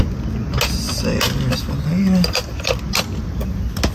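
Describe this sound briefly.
Clicking, knocking and bursts of fast rattling from a bagless vacuum's plastic dust canister being handled and shaken out, with the plastic bag under it rustling.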